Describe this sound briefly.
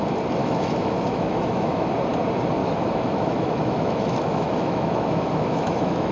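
Steady airliner cabin noise during the climb after takeoff: engine and airflow noise heard inside the passenger cabin, even and unbroken.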